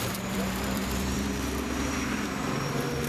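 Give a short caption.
Street traffic: a steady wash of passing cars.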